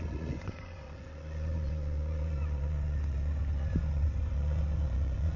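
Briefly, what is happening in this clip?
Engine of a modified Jeep Wrangler 4x4 running as it drives off-road over rough grass.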